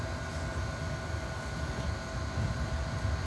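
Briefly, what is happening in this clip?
Cabin noise inside a moving Mercedes-Benz Citaro C2 G articulated bus.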